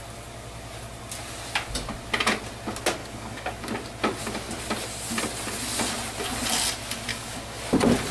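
Handling noise from a power cord being plugged into a Canon MAXIFY MB2020 inkjet printer: scattered plastic clicks and knocks, a rustle around the middle, and a heavier thump about seven and a half seconds in.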